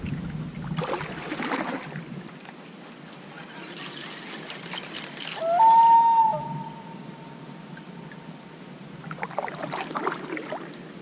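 Water trickling and lapping against a fishing kayak's hull, with a brief rushing swish about half a second in. About five and a half seconds in, a clear tone steps up in pitch, holds, then fades over a few seconds.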